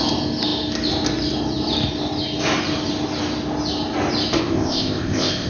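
A bird calling over and over: short, quick chirps that each slide downward in pitch, about two a second, with a faint steady hum underneath.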